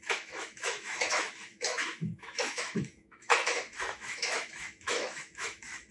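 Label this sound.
pepper mill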